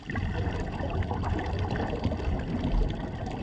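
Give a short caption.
Scuba diver breathing through a regulator, heard underwater: exhaust bubbles gurgling and rushing in uneven swells.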